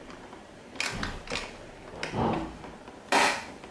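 Several plastic-and-metal clicks and knocks as an AMD Wraith Prism cooler's retention clip is pushed down over the AM4 mount's hook, ending in one loud sharp snap about three seconds in as the latch catches over the hook.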